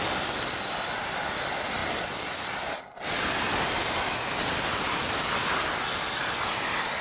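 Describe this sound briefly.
Two-component spray foam gun hissing steadily as it sprays foam insulation.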